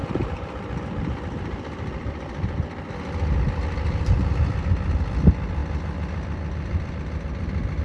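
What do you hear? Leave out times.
Diesel engine of a Ford pickup with twin exhaust stacks, running loudly with a steady, even pulse.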